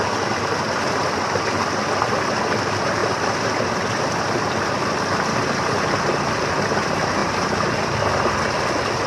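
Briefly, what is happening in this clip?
Steady rushing outdoor noise of wind and water at the lake's edge.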